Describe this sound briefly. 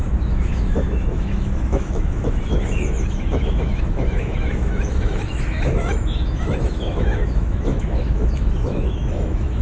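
Wild boar piglets squeaking in short, scattered calls as they root through dry leaf litter, over a steady low background noise; a bird chirps a few times.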